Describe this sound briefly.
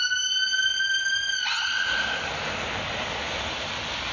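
An emergency vehicle siren sounded briefly.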